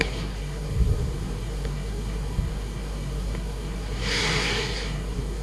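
Steady electrical mains hum on the sound system, with a few faint clicks and a short breath noise at the headset microphone about four and a half seconds in.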